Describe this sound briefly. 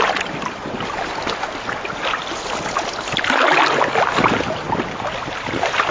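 Canoe paddle strokes in the water.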